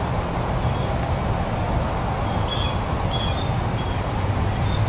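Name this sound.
birds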